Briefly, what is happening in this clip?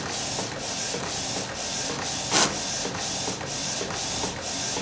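Inkjet printer printing a photo page.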